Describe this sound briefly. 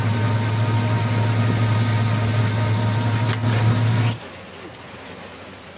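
Battery e-rickshaw (toto) in motion in the rain: a steady low hum with a few fainter steady tones and a hiss of wet road and rain.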